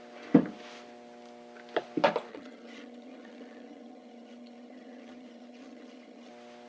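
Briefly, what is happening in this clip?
A steady hum of several even tones runs throughout.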